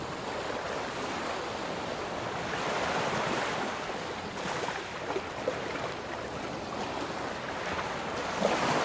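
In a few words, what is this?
ocean waves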